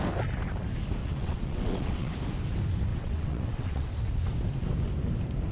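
Wind buffeting the action camera's microphone as a kiteboard planes over choppy water, with water rushing and spraying off the board. There is a louder surge of spray right at the start.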